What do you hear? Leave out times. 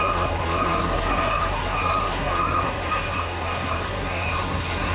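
Iveco side-loader garbage truck's diesel engine running as the truck manoeuvres.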